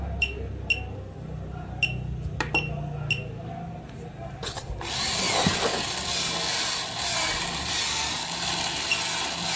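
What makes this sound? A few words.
toy motor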